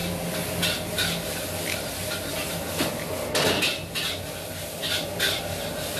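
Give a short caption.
Parrots' beaks gnawing and pecking at a wooden perch and board, giving irregular sharp clicks and taps.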